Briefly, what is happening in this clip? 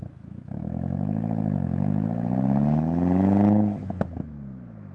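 Exhaust note of a 2002 VW GTI's 1.8-litre turbocharged four-cylinder through a 3-inch turboback exhaust with a high-flow cat, under way.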